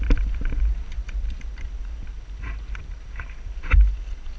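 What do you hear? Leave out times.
Wind rumbling on a helmet-mounted camera's microphone while riding a mountain bike over a rocky dirt trail, with tyres crunching on gravel and frequent clicks and rattles from the bike over bumps.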